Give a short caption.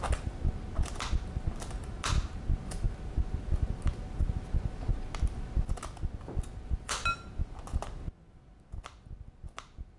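Crisp cooked bacon being snipped into pieces with kitchen shears over a mixing bowl.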